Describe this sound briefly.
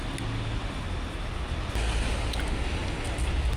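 City street ambience.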